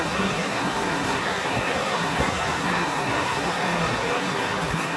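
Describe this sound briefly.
Cabin of a Honolulu Skyline driverless metro train arriving at its terminal station: a steady hum with several held tones.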